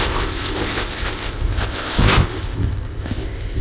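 Rustling handling noise as a hardcover book is held and moved close to the microphone, with one louder brush a little past halfway.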